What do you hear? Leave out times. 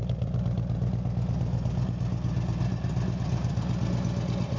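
2007 Harley-Davidson Street Glide's fuel-injected 96-cubic-inch V-twin idling steadily through its chrome exhaust.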